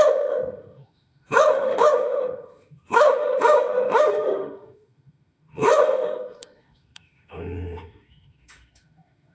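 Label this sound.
dog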